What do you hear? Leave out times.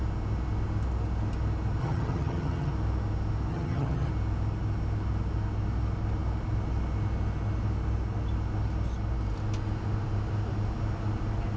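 Cabin sound of a Fokker 100 taxiing, heard from a seat beside its rear-mounted Rolls-Royce Tay turbofans: a steady drone at low taxi power, a deep hum with a few held whining tones over it.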